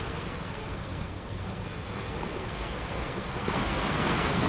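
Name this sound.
waves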